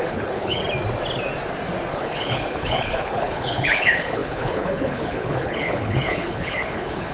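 Steady rushing of a waterfall, with birds chirping on and off over it.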